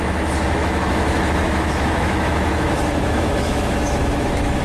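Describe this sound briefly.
Scania N113CRB bus's rear-mounted 11-litre six-cylinder diesel and Voith automatic gearbox pulling the bus along at a steady speed, heard inside the passenger saloon as a continuous drone mixed with road noise and faint body rattles.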